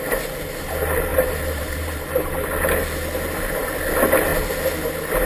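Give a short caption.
Inflatable motorboat running across choppy water: a steady low engine and wind rumble, with the hull slapping the waves a few times.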